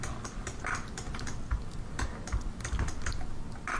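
Computer keyboard keys pressed in short, irregular taps, a scattering of separate clicks, as shortcut keys are used while editing a 3D mesh.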